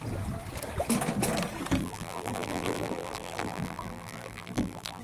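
Small boat at sea: water slapping at the hull under a steady wash, with scattered sharp clicks and knocks from a heavy conventional fishing reel being cranked against a fish. A few short low hoots are mixed in.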